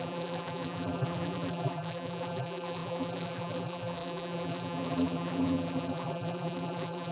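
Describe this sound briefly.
Parrot AR.Drone quadcopter's four electric motors and propellers buzzing, picked up close by the camera riding on the drone's hull. The pitch steps up and down several times as the motors change speed.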